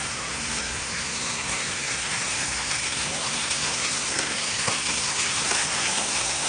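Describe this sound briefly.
Water gushing steadily from an inlet pipe in the pool wall and splashing onto the tiled floor of an empty swimming pool.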